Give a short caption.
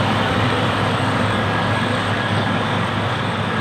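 Claas Lexion 770TT TerraTrac combine harvester running under load as it harvests wheat: a steady mechanical noise with a faint high whine.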